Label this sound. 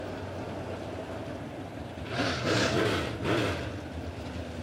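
race car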